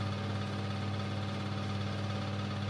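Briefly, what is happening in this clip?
Super 8 film projector running with a steady motor hum and whir.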